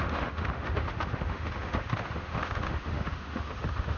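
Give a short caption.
Wind buffeting and crackling on the microphone over a low, steady vehicle rumble, as when recording from a moving vehicle.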